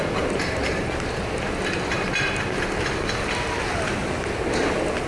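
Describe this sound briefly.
Outdoor riverside ambience: wind buffeting the microphone over a steady rumble of road traffic.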